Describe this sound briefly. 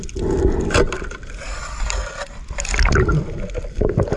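Water sloshing and gurgling around an underwater camera's waterproof housing as a diver swims, with many sharp knocks and clicks throughout.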